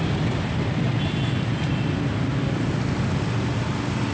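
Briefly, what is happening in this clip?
Road traffic.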